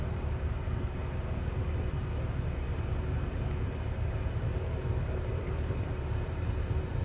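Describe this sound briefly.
Steady low outdoor rumble with no clear source.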